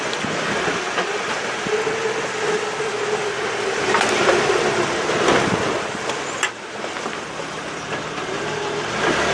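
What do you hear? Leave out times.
Toyota vehicle driving slowly over a rough dirt track, heard from inside the cab: a steady engine hum under road and gravel rumble. A few sharp knocks and rattles come as it jolts over bumps.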